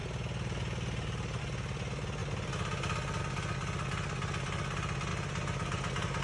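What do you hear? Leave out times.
Single-cylinder air-cooled 173 diesel engine of a walk-behind rotary tiller running steadily while tilling soil.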